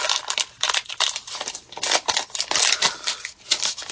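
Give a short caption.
Foil wrapper of a Pokémon trading card booster pack crinkling and tearing in irregular crackles as it is worked open by hand. The pack is stiff and hard to tear.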